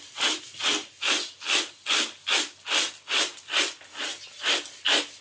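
Crushed groundnut pods being winnowed on a flat hand tray: a rhythmic rustling swish of shells and kernels, about two to three tosses a second. The tossing sorts the loose shells away from the peanut kernels.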